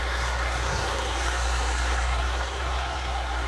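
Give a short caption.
Ariens Mammoth's engine running steadily with a whine as it pushes wet snow with its V-plow.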